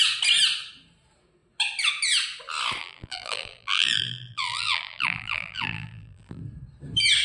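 Pet parrot squawking: quick runs of shrill, repeated calls that drop in pitch. There is a short silent break about half a second in, then more squawks.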